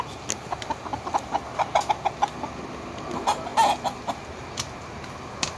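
Chickens clucking: a quick run of short clucks, about four or five a second, then a louder call about four seconds in.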